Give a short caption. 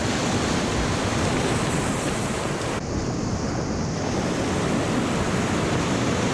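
Loud, steady rush of whitewater rapids close around a kayak, with spray splashing over the boat and wind noise on the microphone.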